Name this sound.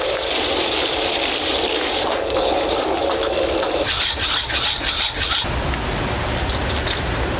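wok frying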